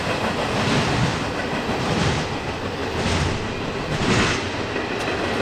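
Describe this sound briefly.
Freight cars of an intermodal container train rolling past at speed.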